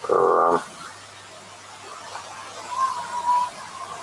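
A man's voice making one short, drawn-out hum of about half a second near the start, a wordless hesitation sound. Low room tone follows, with faint murmuring sounds near the end.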